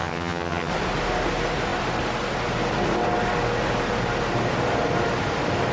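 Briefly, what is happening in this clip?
Steady rushing noise, even in level throughout, with a low rumble beneath it.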